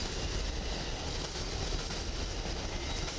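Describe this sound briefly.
Amtrak passenger train's silver cars rolling past at close range: a steady, loud rush of wheel-on-rail noise.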